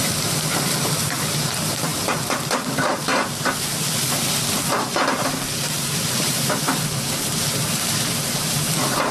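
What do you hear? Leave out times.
Fried rice sizzling in a wok over a gas flame while it is stirred with a plastic ladle.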